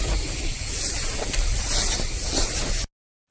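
Pesticide spray lance hissing steadily as it mists grapevines, with a low rumble underneath; the sound cuts off abruptly about two and a half seconds in.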